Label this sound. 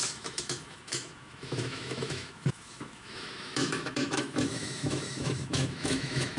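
circuit board handling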